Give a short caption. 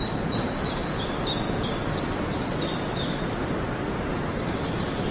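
Birds chirping in several separate bouts of quick high notes over a steady rushing background noise.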